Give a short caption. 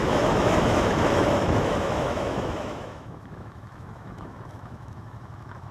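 Wind rushing over the microphone of a motorcycle-mounted camera, mixed with engine and road noise while riding at road speed.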